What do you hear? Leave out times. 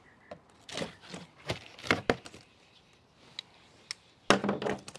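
Unboxing sounds: packaging and parts being handled.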